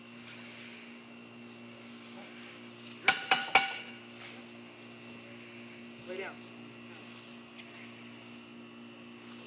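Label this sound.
clicks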